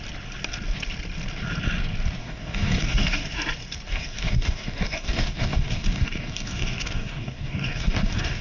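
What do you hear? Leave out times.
Mountain bike rolling fast down a dirt singletrack, heard from a camera on the bike: wind buffeting the microphone and tyres crunching over dirt, with frequent knocks and rattles from the bike over bumps.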